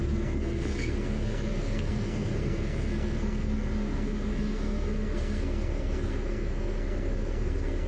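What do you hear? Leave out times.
Mercedes-Benz Sprinter 519 CDI minibus's diesel engine idling, a steady low hum heard inside the passenger cabin.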